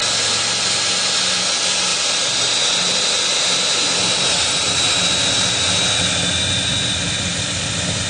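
Power drill with a step drill bit running steadily while boring out a rivet in a car door's sheet-metal inner panel: a steady high whine over a rough grinding noise, easing slightly in loudness near the end.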